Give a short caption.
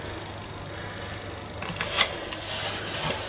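Paper handling.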